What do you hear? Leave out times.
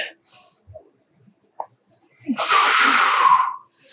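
A man breathing hard and forcefully under heavy leg press reps: four sharp exhalations.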